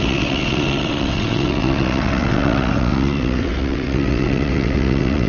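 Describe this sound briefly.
A motorboat's engine running steadily with a strong, even drone.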